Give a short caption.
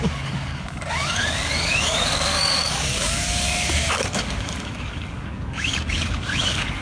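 Arrma Granite 4x4 BLX RC truck's brushless electric motor and drivetrain whining, the pitch rising and falling over and over as it accelerates and lets off, with tyres rolling on concrete. A few sharp knocks stand out.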